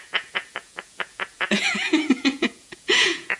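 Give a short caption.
Princess parrot chattering.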